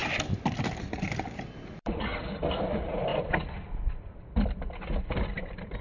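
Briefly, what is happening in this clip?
LEGO Technic motorcycle models rolling over deck boards, their wheels rumbling and plastic parts rattling, in several short takes that cut in and out.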